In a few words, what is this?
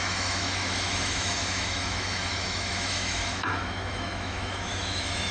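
spearhead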